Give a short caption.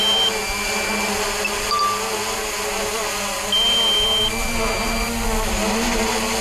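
Small quadcopter drone hovering, its propellers giving a steady multi-toned whine.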